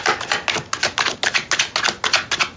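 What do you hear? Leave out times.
Deck of oracle cards being overhand-shuffled by hand.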